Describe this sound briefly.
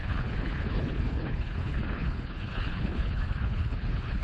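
Strong wind buffeting a helmet-mounted action camera's microphone at speed, a steady heavy rumble, over the hiss of mountain bike tyres rolling on loose, sandy dirt.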